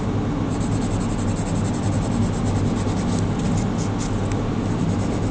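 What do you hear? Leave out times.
A nail buffing block rubbing quickly back and forth across fingernails, a dry scratchy sound in runs of rapid strokes with short pauses.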